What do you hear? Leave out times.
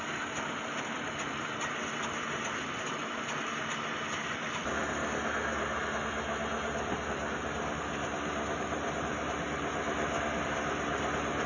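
Old slow-running black diesel engine (a 'kala engine') driving a flour mill through flywheel and belts.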